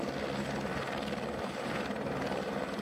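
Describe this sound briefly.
Airbus H125 (AS350 AStar) single-engine helicopter running with its rotors turning: the steady whine of its Safran Arriel 2D turboshaft mixed with main-rotor blade noise.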